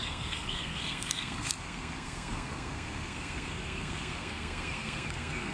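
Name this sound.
traffic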